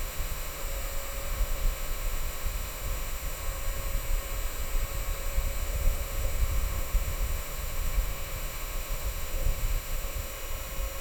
Sound effects > Other mechanisms, engines, machines
MACHFan-Blue Snowball Microphone, MCU Handheld, Turn On, Run at 3 Speeds, Off Nicholas Judy TDC
A handheld fan turning on, running and turning off in three speeds.
Blue-Snowball, turn-on, handheld, run, turn-off, fan, high-speed, low-speed, Blue-brand, medium-speed